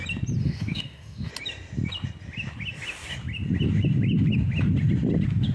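Osprey calling: a long series of short, high whistled chirps, about three a second. A low rumbling noise comes in about halfway through and is louder than the calls.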